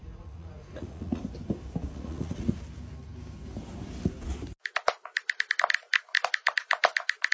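Soft scuffs and knocks as a dog under a fabric storage box shoves it across carpet. Then a sudden run of sharp clicks, about six a second, for the last three seconds.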